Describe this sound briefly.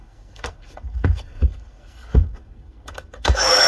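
Scattered handling clicks and knocks.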